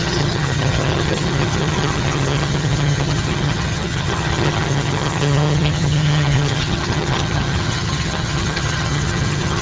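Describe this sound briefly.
Inside the cabin of a 1989 Toyota Celica GT4, its turbocharged four-cylinder engine is running under way, with the revs rising and falling. Steady road and wind noise runs underneath.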